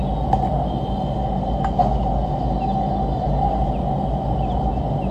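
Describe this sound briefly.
A few sharp computer mouse clicks.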